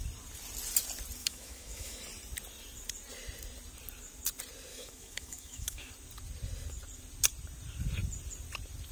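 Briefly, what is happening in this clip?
Scattered light clicks and scrapes of a shell and a metal spoon against grilled river mussel shells as the meat is picked out.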